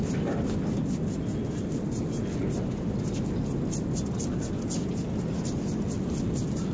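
A broom sweeping a concrete rooftop floor, pushing loose soil in quick, repeated scratchy strokes, several to a second.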